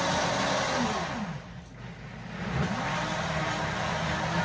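Countertop blender running on its automatic program, blending mango with sugar and water. About two seconds in, its whine falls as the motor slows to a brief lull, then rises again as it speeds back up.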